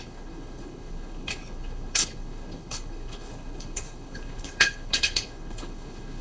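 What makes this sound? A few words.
cutlery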